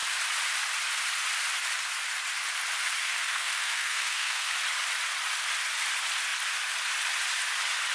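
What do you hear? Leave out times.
Steady rushing of river rapids: an even, unbroken hiss of moving water.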